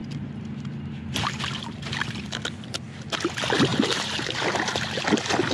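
A northern snakehead held in a fish grip thrashing and rolling in shallow swamp water, a death roll. A few splashes come about one and a half seconds in, then heavy, continuous splashing from about halfway on.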